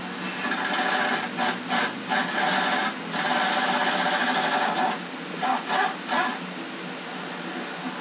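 Impact gun hammering on rusted, penetrating-oil-soaked exhaust front-pipe flange bolts of a Chevy 5.3L V8 truck, in a string of bursts: runs of one to two seconds and several short trigger blips. The bolts are rust-seized, and not all of them break free.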